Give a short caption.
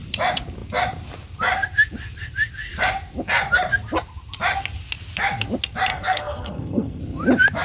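Young puppies yelping and whining over and over.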